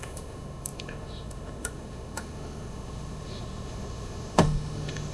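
Small scattered metal clicks of a set screw being turned with a thin key in a motorcycle kickstand pad, with a louder sharp click about four and a half seconds in, followed by a low steady hum.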